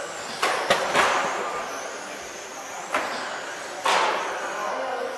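Electric RC touring cars with 21.5-turn brushless motors racing on a carpet track: a high motor whine rising and falling as the cars pass. Several sharp knocks cut in, a quick cluster about half a second in and two more near two and a half and three and a half seconds in.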